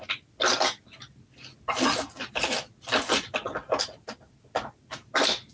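Hands rummaging through makeup and brushes: a string of short, irregular rustles, clicks and light clatters.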